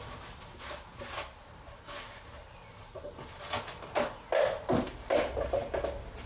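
Sharp metal clicks and clacks of engine main bearing shells being pulled out and handled. A few light ones come first, then a quicker run of louder ones about three and a half to five and a half seconds in.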